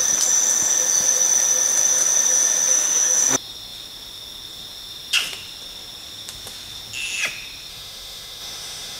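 Rainforest insects buzzing in several steady high-pitched tones. The sound is loud at first and drops suddenly to a quieter level about three seconds in. Two brief sharp sounds come about five and seven seconds in.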